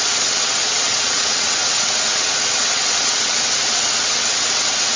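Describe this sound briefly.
Harbor Freight HVLP turbine sprayer running: its turbine blower pushes air through the hose and spray gun as a loud, even hiss, with a faint steady whine under it.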